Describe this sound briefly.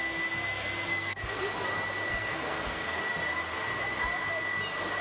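Build-A-Bear stuffing machine's blower running steadily, blowing fluff through its metal tube into a plush cat, with a steady high whine over the rush of air.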